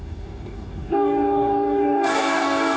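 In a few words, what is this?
train horn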